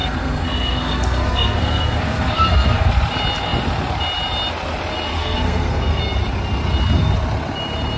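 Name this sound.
reversing vehicle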